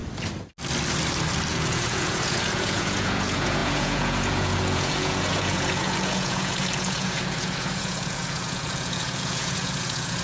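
Water spraying steadily onto the leaves and soil of potted foliage plants, an even hiss and patter starting about half a second in, with a low steady hum underneath.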